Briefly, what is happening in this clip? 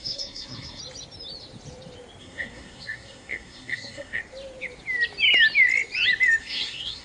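Small birds chirping and twittering: a steady run of short high notes and quick trills, with no pause.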